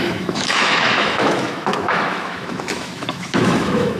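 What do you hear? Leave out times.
Hockey stick knocking and scraping on a worn wooden gym floor: a string of irregular thuds and knocks in a large empty hall, with voices and laughter in between.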